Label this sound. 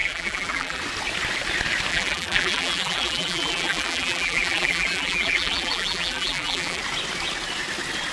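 animal chorus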